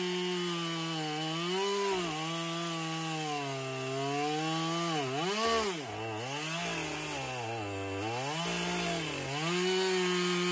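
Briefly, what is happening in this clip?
Husqvarna two-stroke chainsaw running hard as it carves into a log, its engine note sagging again and again as the chain bites into the wood and climbing back when it clears.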